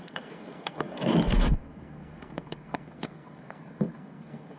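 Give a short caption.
Irregular clicks and knocks from gear and water slapping against a fishing kayak's hull.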